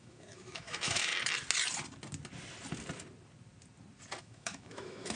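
Beads clicking faintly as they are threaded onto thin craft wire and picked from a small dish of beads, with scattered small clicks and light handling rustle.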